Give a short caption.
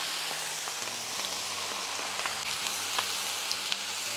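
Hot oil sizzling in a wok as chopped napa cabbage is stir-fried, with occasional clicks of the spatula against the wok.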